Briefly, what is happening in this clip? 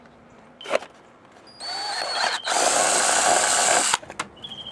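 DeWalt 18-volt cordless drill drilling into a plastic battery-pack shell.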